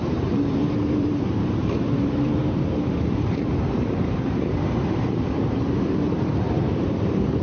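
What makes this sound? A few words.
motorcycle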